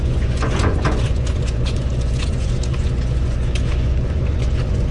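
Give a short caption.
Steady low rumble of an idling vehicle engine, unchanging throughout, with faint scattered clicks over it.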